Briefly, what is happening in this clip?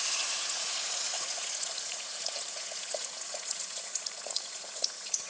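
Beaten egg omelette mixture hitting hot soybean oil in a frying pan.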